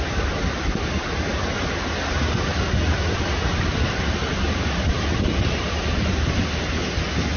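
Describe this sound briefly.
Small surf breaking and washing up a sandy beach, a steady rushing hiss, with wind buffeting the microphone in a low rumble.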